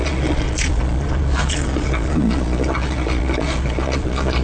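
A person chewing a bite of vanilla pound cake with whipped cream close to the microphone: small, irregular mouth clicks, over a steady low electrical hum.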